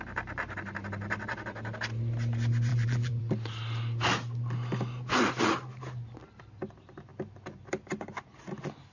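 Fingertips rubbing and scratching over a textured plastic scooter body panel, a fast run of small scratches. Then a low steady hum with two loud breathy puffs, about 3.9 and 5.5 seconds in.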